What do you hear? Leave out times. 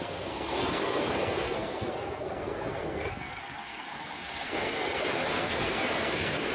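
Shallow surf on a sandy beach: small waves breaking and washing in.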